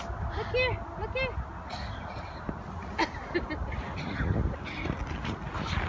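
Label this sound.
voice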